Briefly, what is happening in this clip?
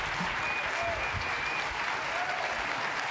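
A large audience clapping steadily and loudly, many hands together.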